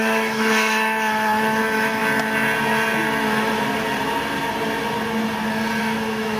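Snowmobile engine running at a steady, unchanging pitch as the sled skims across open water.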